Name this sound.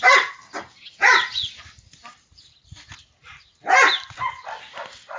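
dog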